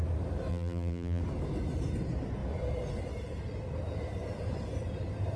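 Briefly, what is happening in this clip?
A freight train of autorack cars rolling past close by: a steady rumble of steel wheels on the rails, with thin high wheel squeal over it.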